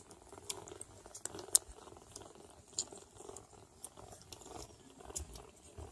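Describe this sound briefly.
Newborn Sphynx kittens suckling and their mother licking them: quiet, scattered wet smacking clicks, with soft rustling as the kittens move on the fleece blanket.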